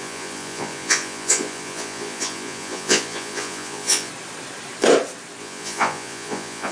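Scattered sharp clicks and snaps at an uneven pace from hand movements close to the microphone, with one louder knock about two-thirds of the way through.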